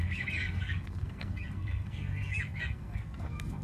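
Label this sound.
duck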